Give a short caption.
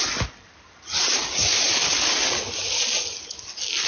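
Giant panda tearing and crunching bamboo as it eats, in rough noisy bursts.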